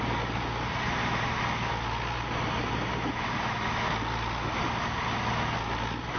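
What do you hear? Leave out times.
Swaraj tractor's three-cylinder diesel engine labouring under heavy load while pulling a stuck, log-laden trolley out of a deep hole.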